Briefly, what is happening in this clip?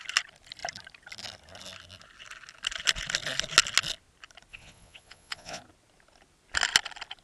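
Water rushing and clicking around a line-mounted underwater camera as the lure is reeled in, in irregular bursts with short pauses.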